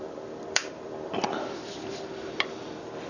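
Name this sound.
pry bar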